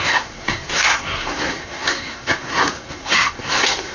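Steel trowel scraping and scooping lime mortar: a run of short, irregular scrapes and clinks, about a dozen strokes.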